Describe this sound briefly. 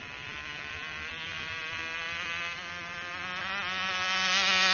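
Tiny nitromethane-fuelled glow engine of a Cox tether drag car running flat out with a high buzzing whine as the car speeds down the tether toward the microphone.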